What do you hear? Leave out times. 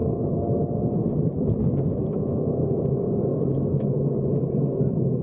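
Subaru rally car's flat-four engine running hard on a gravel stage, heard from inside the cabin, with tyre and gravel noise and small stone ticks.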